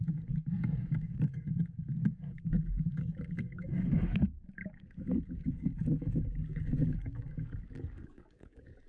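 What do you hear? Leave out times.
Muffled water noise heard underwater through a camera housing.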